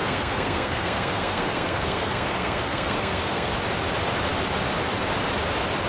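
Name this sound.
river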